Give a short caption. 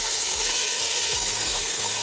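Marinated beef short ribs sizzling in hot oil as they sear and caramelize, a steady hiss.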